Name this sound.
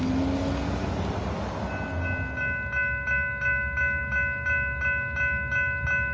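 crossing bell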